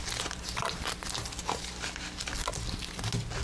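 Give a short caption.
Vinyl electrical tape being unwound and peeled off a rifle stock and handled, giving a run of irregular crinkles and crackles. The tape held the barreled action in the stock while the epoxy bedding cured.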